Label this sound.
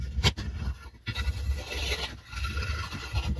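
wood rubbing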